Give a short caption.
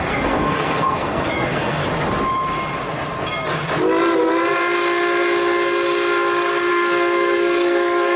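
Passenger cars of a steam train rolling past.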